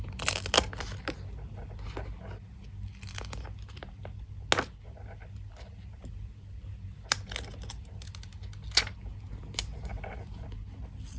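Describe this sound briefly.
Stickers being peeled off their backing sheets and handled with tweezers: short, scattered bursts of crinkling plastic sheet and peeling, with a few sharp clicks in between.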